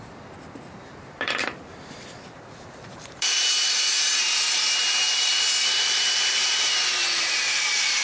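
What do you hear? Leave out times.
Pencil rubbing on a wooden cabinet-door frame.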